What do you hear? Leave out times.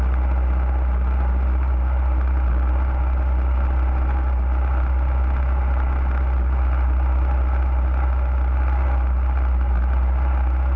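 Junior dragster's small single-cylinder engine idling steadily, heard close up.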